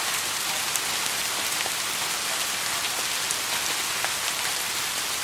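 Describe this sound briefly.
Steady rain ambience, an even hiss of falling rain, with a few faint ticks now and then.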